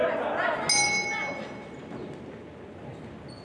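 Boxing ring bell struck once about a second in, giving a clear ring that fades within about half a second, over voices in a large hall. It marks the end of a round.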